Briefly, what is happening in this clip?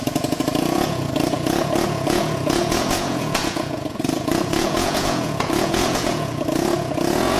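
A 150cc single-cylinder motorcycle engine in a shifter kart is running on the stand, idling unevenly with sharp pops.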